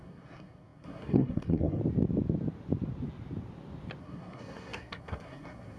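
Wind buffeting the camera microphone: an irregular low rumble, loudest for about two seconds starting a second in, then easing, with a few light clicks later on.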